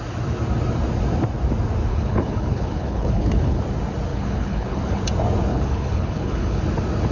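Ferrari F355's V8 engine running steadily as the car drives, heard from inside the cabin with road noise.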